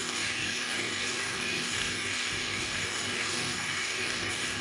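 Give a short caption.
Electric blender motor running steadily with a whine over a wide rushing noise.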